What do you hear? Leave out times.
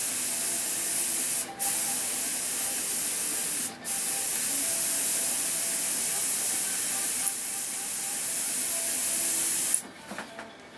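Airbrush spraying paint.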